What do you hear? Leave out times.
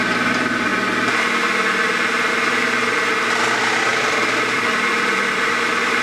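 Steady mechanical hum of fish cake–making machinery: the automatic frying line and mixers run continuously.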